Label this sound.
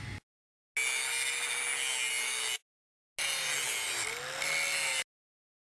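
angle grinder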